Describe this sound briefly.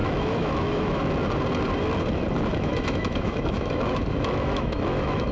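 Class 1 desert race car's engine heard from inside the cockpit at speed under a steady loud din, its pitch rising and falling repeatedly as the throttle is worked.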